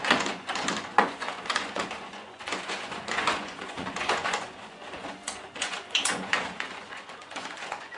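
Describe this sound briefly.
Clear plastic blister tray crackling and clicking irregularly as it is squeezed and folded by hand, with a few sharper snaps along the way.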